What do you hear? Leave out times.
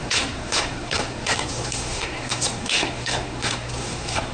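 Tarot cards being shuffled and handled.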